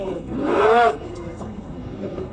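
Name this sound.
woman's voice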